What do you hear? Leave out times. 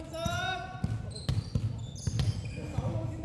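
A basketball bouncing on a hardwood gym floor during live play, with repeated sharp thuds, over players' shouts and calls in a large indoor sports hall.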